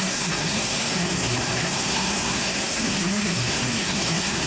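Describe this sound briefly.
Fountain water jets spraying up and falling back into the basin, a steady rushing splash.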